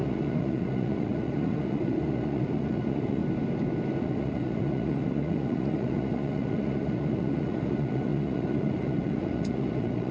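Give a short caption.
Jet airliner cabin noise heard from a window seat over the wing in flight: a loud, steady rumble of the engines and rushing air, with a faint steady whine from the engine on top.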